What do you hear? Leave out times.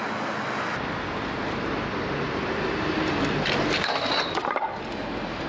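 BMX bike tyres rolling on pavement.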